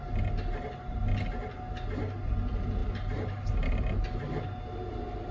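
Stratasys F370 FDM 3D printer mid-print, its print head motors whirring in short irregular moves over a steady hum.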